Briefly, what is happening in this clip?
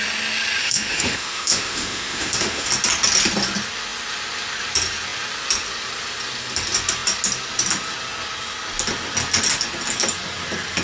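K'nex ball machine running: plastic balls rolling and clattering along its tracks and elements, with frequent sharp clicks and knocks, over a steady whir from the motor-driven chain lift.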